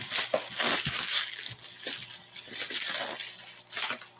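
Plastic packaging crinkling and rustling, with many small crackles, as a reflective bubble-insulation liner is pulled out of a shipping box.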